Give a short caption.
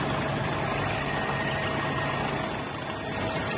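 Helicopter engine and rotor noise heard from inside the cabin.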